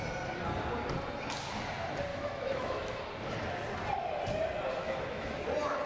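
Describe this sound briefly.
Crowd chatter of many overlapping voices echoing in a large indoor hall, with scattered thuds throughout.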